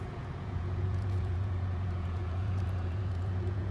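A steady low motor hum.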